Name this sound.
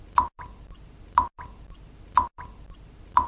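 water drop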